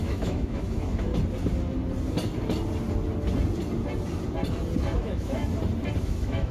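Disneyland Railroad passenger train rolling along its track: a steady low rumble with irregular clicks and knocks from the wheels and cars.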